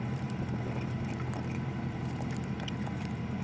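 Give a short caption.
Steady low hum of a ferry's machinery under way, with the soft crinkles, rustles and taps of origami paper being creased and folded by hand on a table.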